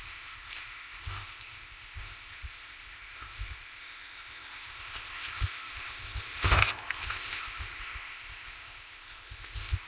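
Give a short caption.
Whitewater rapids rushing around a kayak, with paddle strokes and splashes up close and irregular low thumping on the microphone.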